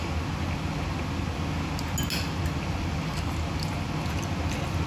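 Metal fork clinking and scraping against a ceramic bowl of red beans and rice, with two sharper clinks, one at the very start and one a little over two seconds in, over a steady low room hum.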